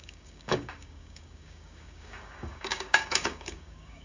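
Plastic mains power adapter and its cable being handled and plugged into a wall socket: a knock about a second in, a cluster of clicks and rattles from about two and a half seconds, then a single sharp click near the end, the loudest sound.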